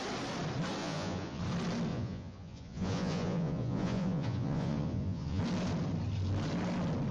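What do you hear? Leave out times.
Nissan Silvia's 6.2-litre LS3 V8 held at high revs during a burnout, with the spinning rear tyres screeching.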